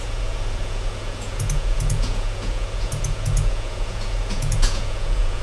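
Computer mouse clicking, a few scattered clicks that often come in close pairs, over a low steady hum.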